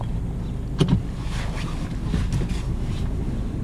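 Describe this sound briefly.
Steady low rumble of a 2011 Kia Sportage's four-cylinder engine and tyres heard from inside the cabin as it pulls away and turns at low speed.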